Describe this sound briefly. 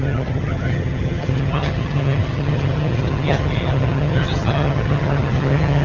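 Road traffic.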